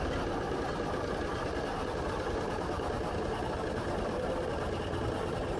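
Komatsu D85A-18 bulldozer's diesel engine running steadily.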